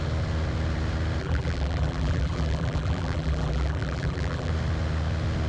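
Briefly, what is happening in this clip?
Cessna 172's piston engine and propeller running steadily in flight: a constant low drone with an even rushing noise over it.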